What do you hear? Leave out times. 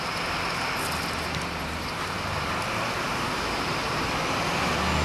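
Steady rumble and hiss of a motor vehicle's engine and road noise, slowly getting louder.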